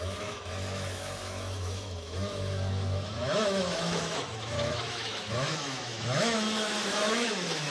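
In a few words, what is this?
kart engine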